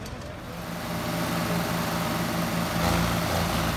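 Tractor diesel engines revving up about a second in and then running hard at high throttle under the load of a tractor tug of war.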